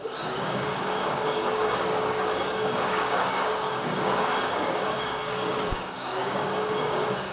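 Corded handheld electric air blower running with a steady motor whine, blowing dust off a wooden bed. It spins up just after the start; around five and a half seconds in there is a single knock, then the motor briefly slows and speeds up again.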